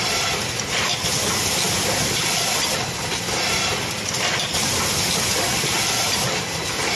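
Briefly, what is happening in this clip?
YH009A fully automatic cable crimping machine running: a steady, dense mechanical clatter from its working mechanisms.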